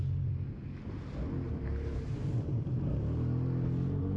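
Jet ski engine running under way with water rushing past the hull. The engine note dips about a second in and climbs again near the end.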